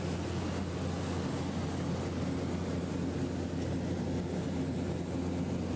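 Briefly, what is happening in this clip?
Cessna 208B Caravan's single Pratt & Whitney PT6A turboprop engine and propeller running steadily in cruise, heard from inside the cabin: a loud, unbroken deep drone with a thin high whine above it.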